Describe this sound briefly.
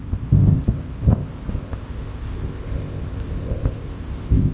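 Thunder rumbling from an approaching storm, a continuous low rumble that swells and falls in several rolling surges.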